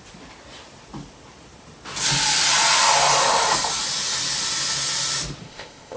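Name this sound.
water tap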